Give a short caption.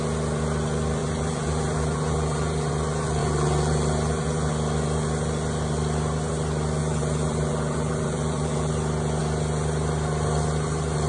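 Intimidator stump grinder's engine running steadily.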